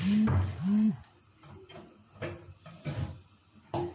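Kitchen cookware being handled off-camera: a handful of light knocks and clicks, one after another, while she goes to fetch the pan's lid. Two brief hums of a woman's voice come within the first second.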